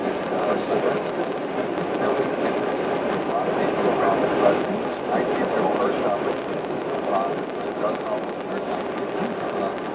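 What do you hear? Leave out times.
Indistinct, muffled speech running on over steady road noise from a car driving on a highway.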